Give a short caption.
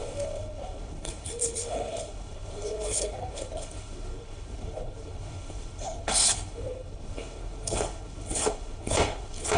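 Knife chopping pumpkin on a cutting board.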